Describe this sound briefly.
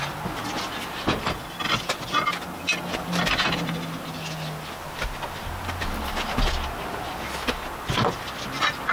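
Hand-lever Universal Bender UB100 being worked on 6 mm flat steel bar: scattered metal clicks and clunks as the handle is pulled around and the bar is shifted in the dies.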